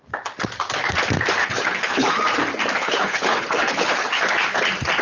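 Audience applauding: many hands clapping together, building up within the first second and starting to thin out near the end.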